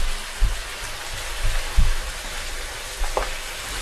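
Curried chicken pieces frying in a wok, with a steady sizzle and a few low bumps as the wok and wooden spoon are handled for stirring.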